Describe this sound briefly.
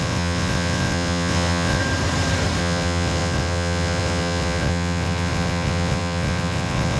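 Amtrak P42 diesel-electric locomotive running close by.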